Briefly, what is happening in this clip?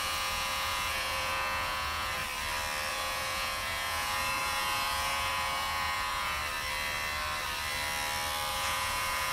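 Electric pet hair clipper running with a steady high buzz that starts and stops abruptly.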